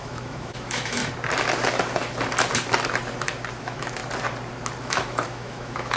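Plastic seed pouch crinkling and crackling as it is handled and its tear strip is pulled open, a dense run of quick rustles starting about half a second in.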